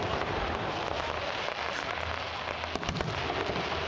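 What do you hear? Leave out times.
Fireworks display: a dense, continuous crackle of bursting shells and crackling stars, with several sharper bangs standing out.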